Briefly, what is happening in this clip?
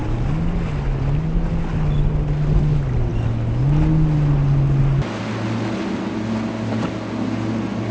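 A small open boat's engine running hard through rough water, its pitch rising and falling, over wind rumble and splashing waves.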